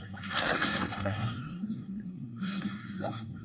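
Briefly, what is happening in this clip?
Water splashing as a large hooked patin catfish thrashes at the river surface.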